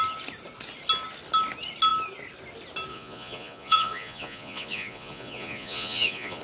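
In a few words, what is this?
livestock bell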